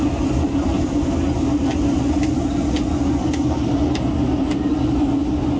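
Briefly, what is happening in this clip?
Fish deep-frying in large woks of hot oil, bubbling and sizzling, over a steady low roar that does not change.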